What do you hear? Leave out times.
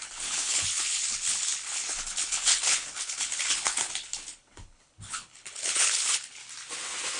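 Foil trading-card pack wrappers crinkling and tearing as packs are opened and handled.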